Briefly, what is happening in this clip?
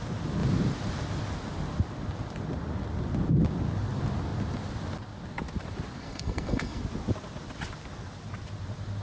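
Steady rain and wind noise, with a few sharp knocks and clunks from tools and the oil jug being handled in the engine bay.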